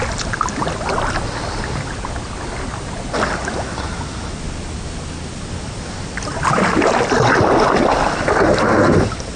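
Kayak paddle splashing in the water, faint for most of the time, with a louder run of paddle strokes in the last third.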